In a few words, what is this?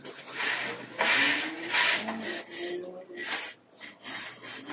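trowel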